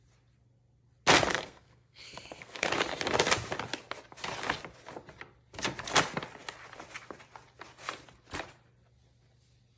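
Brown paper grocery bag rustling and crinkling as a cat pushes its head and paws into it, starting with a sudden loud crackle about one and a half seconds in and going on in irregular bursts until about eight and a half seconds in.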